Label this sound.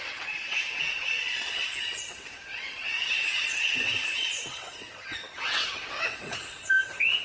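parrot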